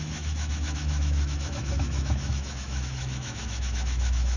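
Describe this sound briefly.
Microfiber cloth rubbing over a walnut board, buffing in hard wax oil with quick, even back-and-forth strokes over a low rumble.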